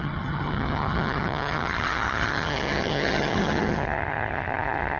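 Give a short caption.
QF-16 (converted F-16) jet engine roaring through the takeoff roll and climb-out past the listener.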